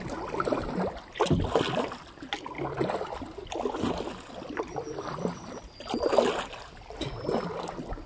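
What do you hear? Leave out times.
Kayak paddle strokes in calm river water: the blade dipping in.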